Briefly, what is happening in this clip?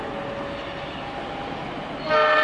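Diesel locomotive horn of an approaching train, a CC206, sounding at a distance.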